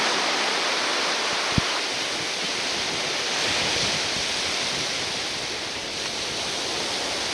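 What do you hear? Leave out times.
Sea surf washing onto a sandy beach, a steady hiss of breaking water.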